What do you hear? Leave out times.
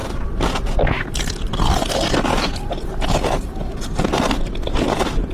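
Close-miked crunching bites and chewing of a crystallized ice jelly cube, its crisp sugar crust cracking in repeated short crunches.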